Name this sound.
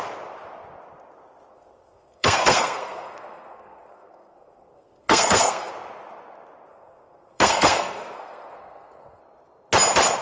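pistol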